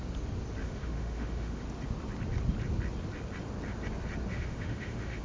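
Gulls calling in a rapid run of short, repeated notes that start about a second in and grow thickest between two and five seconds. Wind rumbles on the microphone underneath.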